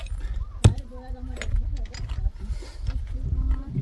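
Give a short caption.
Stone on stone: scattered sharp knocks and clinks of a hand pick striking rocky ground and of flat rocks being moved and set onto a dry-stone wall.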